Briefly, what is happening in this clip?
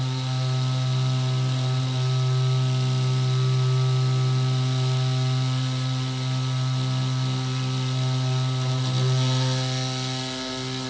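Small 10,000 RPM DC motor running at full speed on a ceramic bearing, twisting wire into a Clapton coil: a steady hum.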